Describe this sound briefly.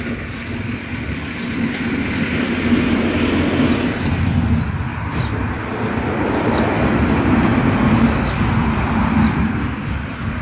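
A motor vehicle passing on the road.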